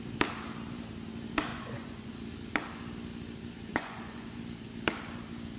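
Five evenly spaced blows of a maul, about one a second, each a sharp ringing strike, driving a felling wedge into the cut of a large tree.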